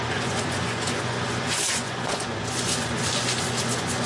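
Plastic packaging on an eyeshadow palette being worked open by hand: a loud rustle about two seconds in, a sharp click just after, then light crinkling, over a steady low hum.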